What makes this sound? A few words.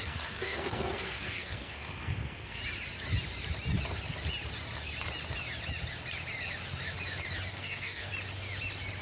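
bird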